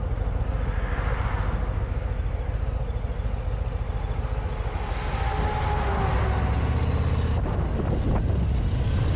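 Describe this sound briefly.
Harley-Davidson's Milwaukee-Eight 117 V-twin engine running under way, mixed with wind rushing over the action camera's microphone.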